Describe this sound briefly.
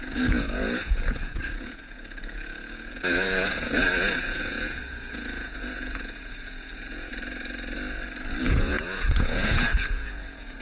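Dirt bike engine revving up and down as the bike is ridden over a rough trail.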